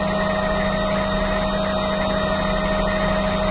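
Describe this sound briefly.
Steady hum with a constant tone in the cockpit of a Bell 505 helicopter running on the ground.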